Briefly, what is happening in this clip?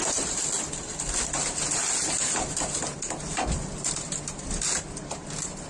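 Plastic parts of a cooling-tower sprinkler assembly being worked loose and handled: irregular knocks, clatter and scraping, over a steady high hiss.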